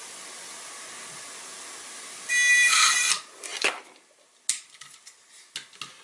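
Small two-wheeled self-balancing robot's drive motors. A steady hiss gives way, about two seconds in, to a loud whine lasting under a second as the motors rev hard. Then come a few sharp clicks as the robot is set down on the desk and catches its balance.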